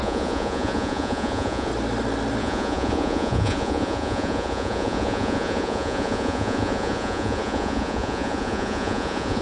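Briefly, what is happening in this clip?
Backhoe's diesel engine running steadily as the boom and bucket are swung, its pitch shifting slightly a couple of times.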